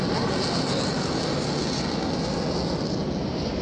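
Continuous jet roar of Republic of Korea Air Force T-50B jets flying overhead, each powered by a single General Electric F404 turbofan. The hiss at the top of the sound thins out a little near the end.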